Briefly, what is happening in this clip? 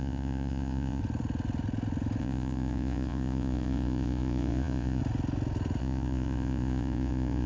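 Dirt bike engine running steadily, loud and low, while the bike rolls down a steep rocky trail, with the engines of the ATVs just ahead mixed in.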